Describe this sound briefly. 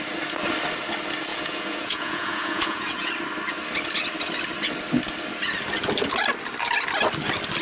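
Workshop background with scattered small clicks and a faint steady hum.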